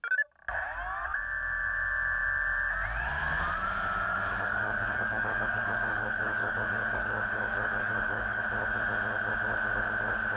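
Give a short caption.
Blade 350 QX quadcopter's brushless motors and propellers, heard from on board.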